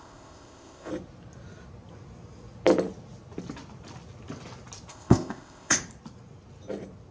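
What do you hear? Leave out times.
Juice poured from a plastic jug into a glass mason jar.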